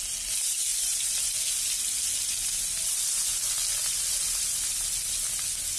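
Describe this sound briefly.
Rui (rohu) fish steaks sizzling as they fry in hot oil in a karahi.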